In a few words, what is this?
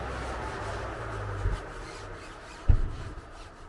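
sponge rubbing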